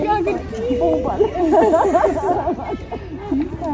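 Several women's voices talking over one another in a warm greeting, with a short hiss about one and a half seconds in.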